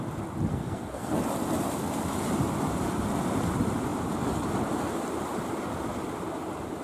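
Sea waves washing in a steady rush, with wind on the microphone; the wash swells louder about a second in.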